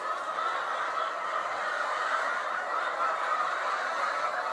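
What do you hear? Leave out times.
Dense, steady clucking and chatter of many laying hens together in a hen house, with no single call standing out.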